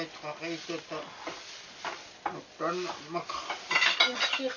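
A plastic carrier bag crinkling and rustling as hands rummage inside it, loudest about four seconds in, with people talking over it.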